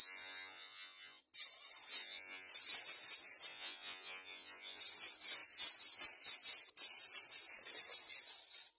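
Greater coucal nestlings begging with a loud, raspy hiss made of rapid pulses, broken twice for an instant and cutting off abruptly near the end.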